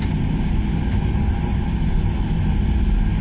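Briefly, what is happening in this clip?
Kobelco SK140 tracked excavator travelling on its tracks: a steady diesel engine and drive rumble, with scattered light clicks.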